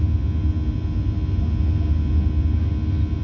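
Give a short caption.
Cabin noise of a Boeing 737-700 in its climb after takeoff: a steady deep rumble with the CFM56-7B engines' whine of several steady tones on top.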